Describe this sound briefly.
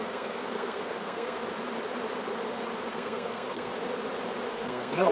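Honeybees swarming around an opened, crowded hive, humming steadily without let-up.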